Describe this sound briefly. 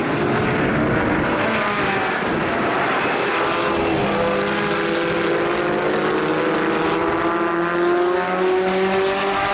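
Racing car engines at speed as several historic race cars pass one after another, each engine note slowly rising and falling in pitch.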